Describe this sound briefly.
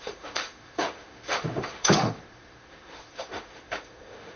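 Red cedar strips knocking and clunking against each other and a wooden workbench as they are handled and set down.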